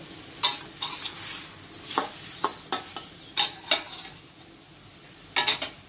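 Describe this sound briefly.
Angled gourd and egg sizzling in a little water in an aluminium wok, while a metal spatula scrapes and knocks against the wok in spells of stirring with short pauses between.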